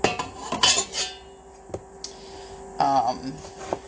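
Chef's knife slicing through yellow squash and knocking on a wooden cutting board: a few sharp chopping knocks, grouped around a second in and again near two and four seconds.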